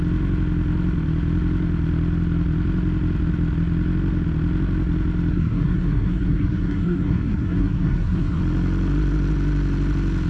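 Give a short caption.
2022 BMW S 1000 R's inline-four engine running steadily while the motorcycle is ridden along.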